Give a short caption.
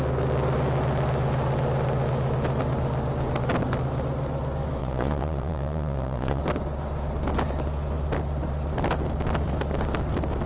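Tugboat's engine running steadily under way, a loud, low, even drone, with occasional brief rushes of noise over it.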